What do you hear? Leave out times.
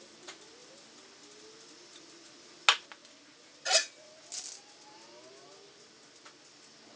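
Aerosol spray paint can sprayed in short bursts close to a bike frame's tubes, with clicks and rattles from handling the can between bursts.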